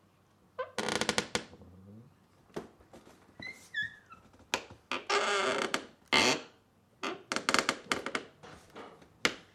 wood bathroom door creaks
recorded with Sony PCM-D50, Tascam DAP1 DAT with AT835 stereo mic, or Zoom H2